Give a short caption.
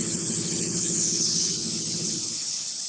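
Richpeace two-head perforation machine running.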